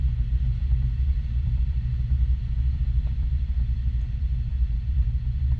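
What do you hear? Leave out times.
Concrete pump truck running, a steady low rumble.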